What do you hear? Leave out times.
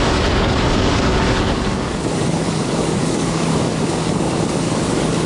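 Outboard motor of a small rescue boat running at speed, mixed with rushing wind and water from the hull and wake.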